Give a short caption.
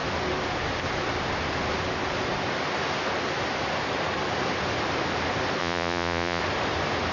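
Steady, even rushing of torrential rain and tyres on a flooded road, heard from the front of a moving Hino Selega HD coach, with a faint steady hum underneath.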